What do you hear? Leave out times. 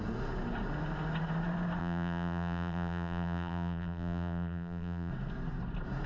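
Folkrace car's engine heard from inside its stripped-out cabin while racing in a heat.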